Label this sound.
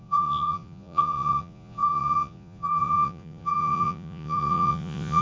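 reversing alarm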